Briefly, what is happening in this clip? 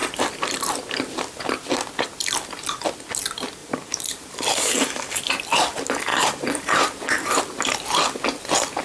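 Close-up eating sounds of deep-fried shrimp toast (menbosha): crisp crunches from the fried bread crust as it is bitten and chewed, with wet chewing in between.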